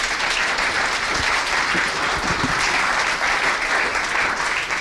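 Audience applauding: steady, dense clapping that thins out near the end.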